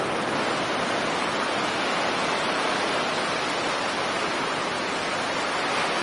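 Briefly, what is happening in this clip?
Ocean waves: a steady rush of surf that swells and eases.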